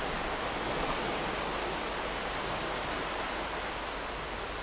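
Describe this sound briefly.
Sea surf washing on a rocky shore: a steady hiss of waves that slowly swells and eases.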